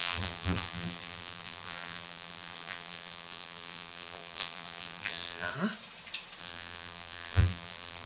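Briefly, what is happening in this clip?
Steady sizzle of food frying in a pan, with fine crackles throughout. A few soft knocks and handling sounds come through it.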